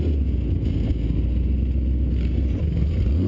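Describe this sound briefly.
Dune buggy engine heard from on board while driving over sand.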